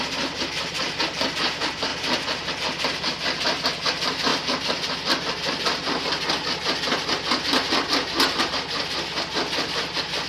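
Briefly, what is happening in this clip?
Stone crusher running with its screen, a steady machine drone under a dense, continuous rattle of crushed stone clattering over the mesh and down the metal chutes.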